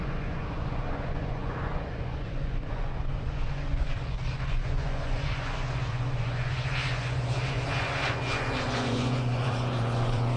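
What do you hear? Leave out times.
The piston engine and propeller of a light single-engine high-wing plane droning as it flies past low.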